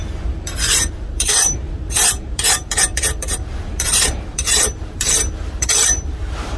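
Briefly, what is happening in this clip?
A small steel file scraped repeatedly across the edge of a forged steel knife blade.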